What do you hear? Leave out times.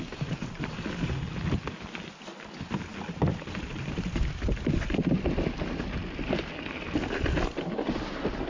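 Mountain bike ridden over a snowy trail: tyres rolling on snow and rough ground, the bike rattling, and wind on the microphone.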